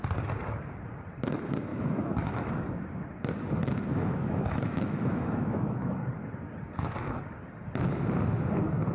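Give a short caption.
Fireworks salute.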